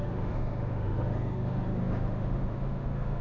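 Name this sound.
motorcycle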